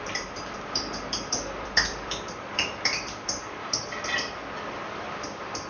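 Cooking oil poured from a steel ladle into an empty kadai, followed by a run of short light clinks and ticks as the ladle and pan are handled.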